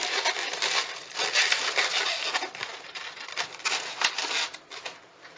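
Latex modelling balloons squeaking and rubbing against each other and the hands as they are twisted and wrapped together: a dense run of creaks, scrapes and crackles that thins out about four and a half seconds in.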